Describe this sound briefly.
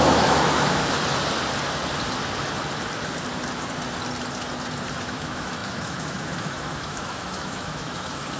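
Spring water pouring steadily from an outflow pipe and splashing below.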